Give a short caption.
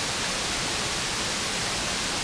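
River waterfall: water pouring over the falls in a steady, unbroken rushing hiss.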